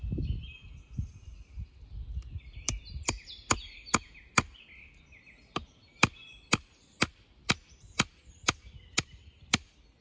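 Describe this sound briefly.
An axe chopping wood.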